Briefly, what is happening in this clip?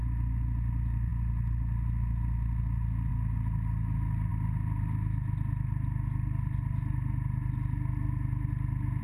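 A vehicle's engine and road noise heard from on board while driving, loud and steady.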